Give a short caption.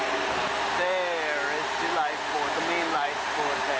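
A steady machinery drone and hum on a ship's deck, with indistinct voices over it.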